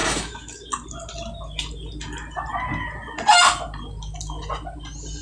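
Chickens clucking in the background, with one short, loud squawk about three and a half seconds in. A brief noisy burst comes at the start.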